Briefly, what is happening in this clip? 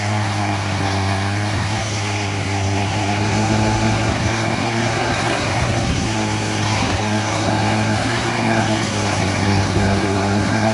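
A small petrol engine drives a two-man mini tea plucking machine, running steadily while the cutter bar shears across the tea bushes.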